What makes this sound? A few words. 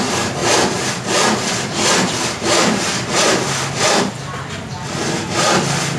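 scraping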